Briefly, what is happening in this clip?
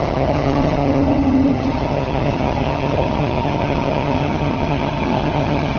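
Thomson-East Coast Line MRT train running through the tunnel and into a station, heard from inside the carriage. It is a steady rumble of wheels on track, with the traction motors' whining tones running through it.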